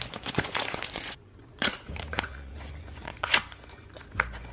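A Shopkins blind basket being unwrapped by hand. The cardboard sleeve crinkles and tears for about the first second, then the plastic basket gives a string of separate sharp clicks and snaps as it is handled and opened.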